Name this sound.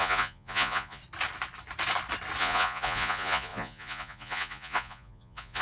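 metal parts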